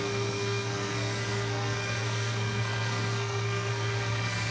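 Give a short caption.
CNC router spindle running steadily as its bit carves a relief pattern into a wooden door panel: a steady motor whine with hum over the rasp of the cutting.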